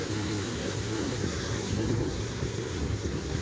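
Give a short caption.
Waterfall and its rocky stream: a steady, dense rush of falling and flowing water, heaviest in the low end.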